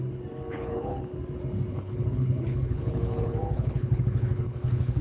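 A motorcycle engine running, its low pulsing growing louder from about two seconds in.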